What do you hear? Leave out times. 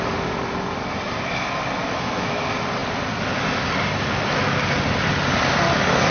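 Road traffic passing close by.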